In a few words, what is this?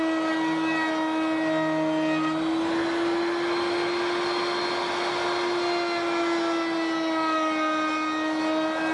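router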